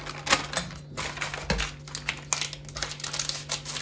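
Paper wrapper of a cottage cheese packet crinkling and crackling as it is peeled off and squeezed out by hand, in rapid irregular crackles with a sharper snap about half a second in.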